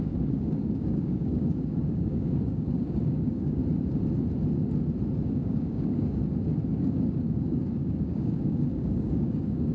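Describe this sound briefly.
Steady, low-pitched drone of jet engines and rushing air heard inside a jet airliner's cabin in flight.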